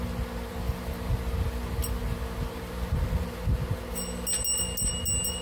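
Metal tube bell on a chain, rung by an eclectus parrot gripping and shaking it: a quick run of about eight metallic clinks near the end, each ringing at the same high pitch. A steady low hum runs underneath.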